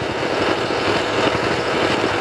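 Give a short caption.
A motor running steadily, a constant hum under a dense rushing noise.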